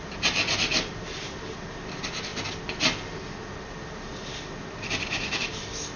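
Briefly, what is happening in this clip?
Graphite pencil sketching on textured watercolour paper.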